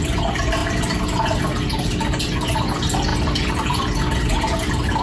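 Aquarium water bubbling, with air bubbles rising and popping at the surface in a continuous run of small irregular plinks over a faint steady hum.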